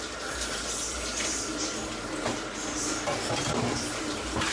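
Kitchen clatter: several knocks and clinks of pots, lids and utensils, loudest about three and a half seconds in, over a steady hiss from pans cooking on the hob.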